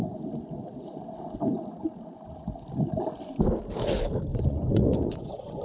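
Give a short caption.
Underwater sound picked up by an action camera: a muffled rush of water and bubbles with scattered clicks and knocks.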